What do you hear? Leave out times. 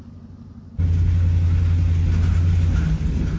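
Full-size cargo van's engine running at low speed as the van turns around and creeps along a muddy dirt track, in several short segments that change abruptly.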